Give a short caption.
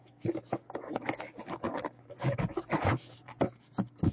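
Gold foil pack wrappers crinkling and tearing as trading card packs are handled and opened, with scattered scrapes and clicks from the cards and the box.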